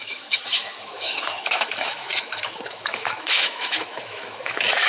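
Irregular clicks, knocks and short rattling bursts from inside the open HP DeskJet GT 5810 printer, around its paper-feed rollers and gears.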